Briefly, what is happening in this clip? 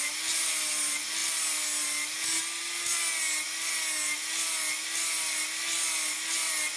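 Electric angle grinder with a sanding disc sanding a steel axe head: a steady motor whine that wavers slightly under load, over a hissing scrape.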